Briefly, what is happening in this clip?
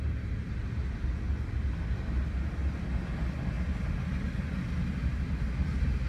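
Freight train cars rolling past a grade crossing.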